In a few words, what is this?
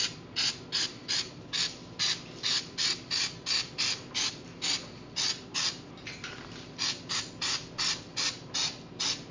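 spray can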